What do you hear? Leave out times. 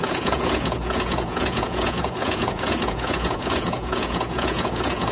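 Lockstitch outsole stitching machine running steadily, sewing a rubber sole to a boot's welt with a rapid, even clatter of stitches.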